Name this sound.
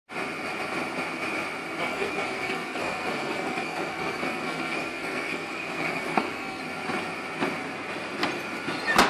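shearing handpiece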